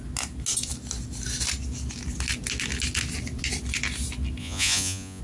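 Small sharp snips and clicks of plastic support ribs being cut out of a remote control's case, scattered irregularly.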